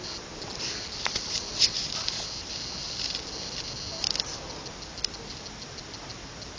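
Small magnetic balls clicking against each other as they are handled and snapped together: a scatter of light, irregular clicks, most of them in the first half.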